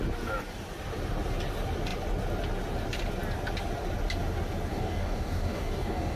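Car interior noise while driving slowly: a steady low rumble of engine and tyres, with a few short faint high clicks in the middle.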